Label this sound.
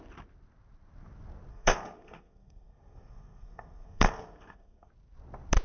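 pistol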